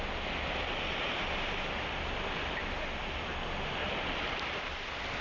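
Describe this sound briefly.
Wind on the microphone over the wash of sea waves around a small boat.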